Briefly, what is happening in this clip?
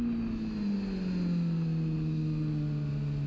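Onboard sound of a Kawasaki ZX-6R's inline-four engine at race pace, its pitch climbing and falling in long sweeps several times as the rider accelerates and backs off, with wind rush over the bike-mounted camera.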